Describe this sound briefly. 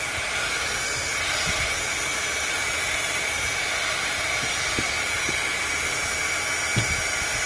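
Craft heat tool (embossing heat gun) blowing steadily with a fan whine while it dries ink on a paper journal page.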